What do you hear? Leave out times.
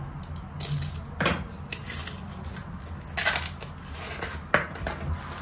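Food in a stainless steel pot on an induction hob, sizzling while it is stirred with a wooden spoon.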